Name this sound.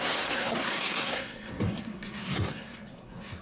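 packaging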